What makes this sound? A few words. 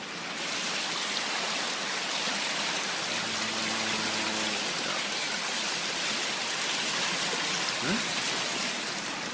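creek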